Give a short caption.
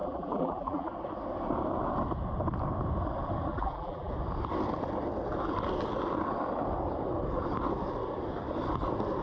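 Skateboard wheels rolling over rough, cracked asphalt: a steady loud rumble.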